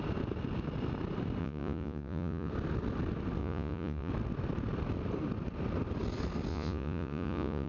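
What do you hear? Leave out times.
Motorcycle riding at a steady road speed: wind rushing over the camera microphone over the engine and road noise, a dense low rumble.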